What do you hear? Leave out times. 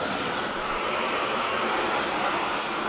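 GrillBlazer GrillGun propane torch burning with a steady, jet-like rushing hiss as its flame is played over the surface soil of a raised garden bed.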